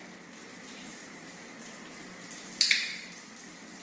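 A single sharp click from a dog-training clicker near the end, marking the puppy's correct sit-stay for a treat, ringing briefly off the hard floor over a low steady room hum.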